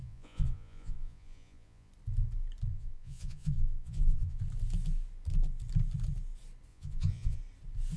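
Typing on a computer keyboard: irregular keystrokes in short runs, with a brief pause about one and a half seconds in.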